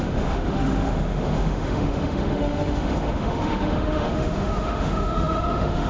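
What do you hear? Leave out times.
Sangi Railway Hokusei Line 270 series narrow-gauge electric train running.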